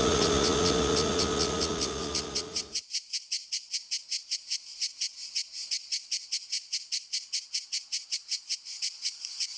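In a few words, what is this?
drone and crickets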